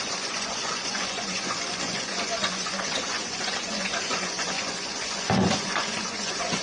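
Steady background hiss, with a dull knock about five and a half seconds in and a lighter click near the end, as a seasoning bottle is handled on a kitchen countertop.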